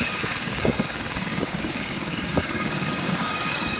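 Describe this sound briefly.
Aérospatiale SA 341 Gazelle helicopters running, a steady high turbine whine over rotor noise.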